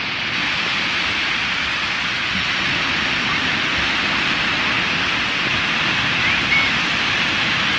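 Small sea waves breaking and washing up a sandy beach: a steady surf hiss, with wind buffeting the microphone.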